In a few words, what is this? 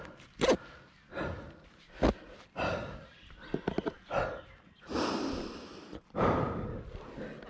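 breathing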